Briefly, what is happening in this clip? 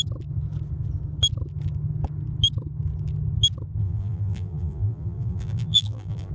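Baby squirrel squeaking.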